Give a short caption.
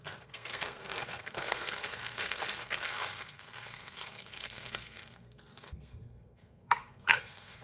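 Brown paper crinkling and rustling in stretches as hands fold it around breakfast muffin sandwiches.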